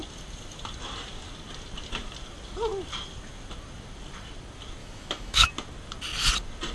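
Clear plastic food containers handled and knocked down onto a stainless-steel counter and fridge drawer, with two sharp clattering knocks near the end. Two short falling squeaks come in the first half, over a steady kitchen background noise.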